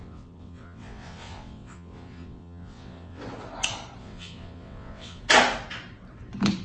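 Eating sounds: quiet chewing and handling of fast food, with a sharp crunchy bite into a fried chicken nugget about five and a half seconds in.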